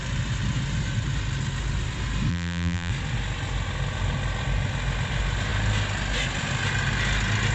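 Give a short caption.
Heavy diesel engines of a Volvo excavator and a ten-wheel dump truck running, a steady low drone.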